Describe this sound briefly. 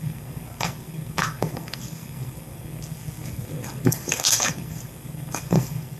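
Butter slime being stretched, dropped and pressed by hand on a tabletop, giving irregular sticky clicks and pops.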